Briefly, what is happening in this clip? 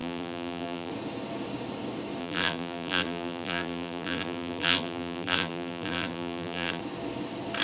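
Steady hum of an old desktop PC running.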